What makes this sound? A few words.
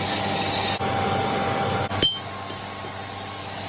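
hammer and anvil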